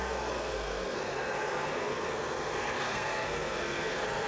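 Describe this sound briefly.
Hand-held hair dryer blowing steadily on wet acrylic pour paint, a continuous rush of air with a thin steady whine running through it. The rush swells briefly a few times as the dryer is moved about.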